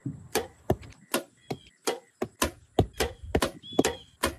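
Footsteps on wooden deck boards, a steady walking rhythm of about two to three sharp knocks a second, starting just under half a second in.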